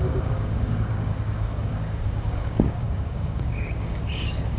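Outdoor ambience with a steady low rumble. A few faint high chirps come midway, a single click follows, and near the end an animal gives a short call repeated about twice a second.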